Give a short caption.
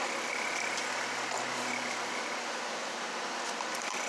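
A few short, sharp clicks and taps.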